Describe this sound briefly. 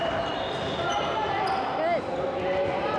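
Basketball game heard in a large, echoing gym: a ball bouncing on the hardwood, indistinct calls from players and spectators, and a few brief high sneaker squeaks on the court.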